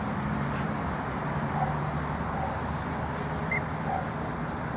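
Steady outdoor background noise with a low hum that fades out about two seconds in, and a few faint short chirps on top.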